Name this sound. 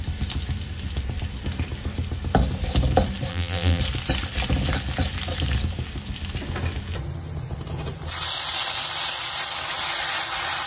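frying food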